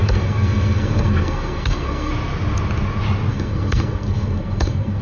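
A few scattered computer keyboard keystrokes, single sharp clicks spaced a second or more apart, over a steady low hum.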